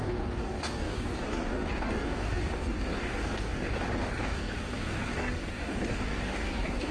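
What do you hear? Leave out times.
Intense M16 downhill mountain bike ridden fast down a dirt trail: a steady rush of tyre and riding noise, broken by short knocks and rattles from the bike over bumps and roots.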